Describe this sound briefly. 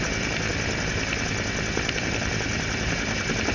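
Helicopter in flight heard from on board: its rotor and turbine running steadily.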